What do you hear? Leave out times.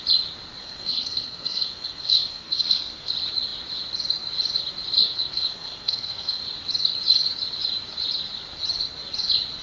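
Insects chirping: a steady high-pitched trill made of quick, even pulses.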